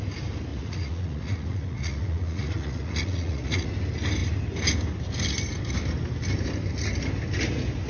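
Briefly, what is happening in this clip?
Cars of a welded-rail train rolling past.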